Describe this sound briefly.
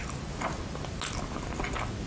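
Close-miked eating sounds of a person chewing jajangmyeon noodles in black bean sauce: many short, sharp wet clicks and crunches.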